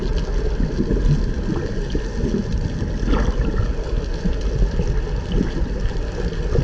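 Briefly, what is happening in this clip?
Underwater noise: a low, muffled wash of moving water with gurgling that swells and fades irregularly.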